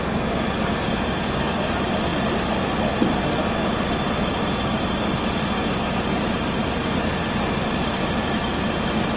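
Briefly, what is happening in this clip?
Fire engine diesel engines and pumps running in a steady drone, supplying water to the hoses and the aerial ladder's monitor.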